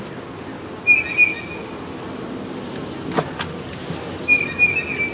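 Honeybees buzzing in a steady low hum over the opened hive box. A bird gives two short high whistles, and a couple of light clicks come from the wooden frames being shifted about halfway through.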